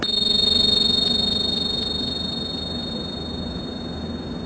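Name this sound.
tingsha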